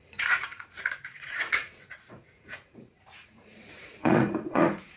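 Kitchen handling noises as food containers and a ceramic bowl are moved about on a table, with soft rustles and clicks, then two short, louder knocks about four seconds in.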